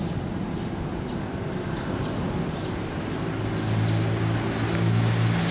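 Traffic noise: a low rumble with a vehicle engine's hum that swells about three and a half seconds in and eases near the end.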